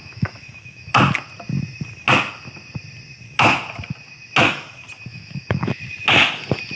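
Machete chopping into bamboo: about six sharp hacks, a second or so apart, each with a short woody crack.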